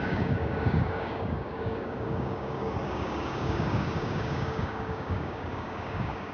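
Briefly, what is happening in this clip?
Airbus A321neo prototype jet airliner flying past on its landing approach.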